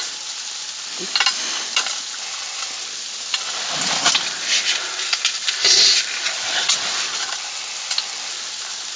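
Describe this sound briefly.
Matches being struck on a matchbox and fumbled at a small gas burner: short scratches and small clicks here and there, none of them catching. The matches fail to light.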